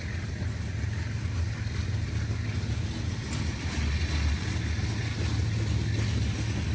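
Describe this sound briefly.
Diesel locomotives of a CN manifest freight train passing close by.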